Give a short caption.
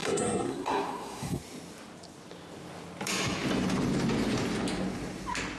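An old elevator's metal landing door being unlatched and opened: latch clicks, a short metallic ping and a loud bang.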